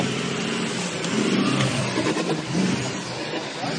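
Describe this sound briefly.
4x4 pickup truck engine revving hard under load, pitch rising and falling in surges as the truck climbs a steep dirt bank.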